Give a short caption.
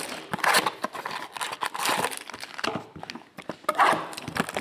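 Plastic shrink-wrap crinkling and tearing as it is peeled off sealed trading-card boxes, in irregular crackly bursts.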